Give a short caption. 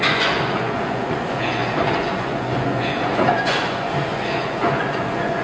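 Weight-stack gym machine worked in repetitions.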